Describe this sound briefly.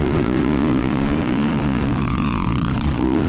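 Motocross dirt bike engine running hard, its pitch climbing and dropping over and over as the throttle is opened and shut and the gears change.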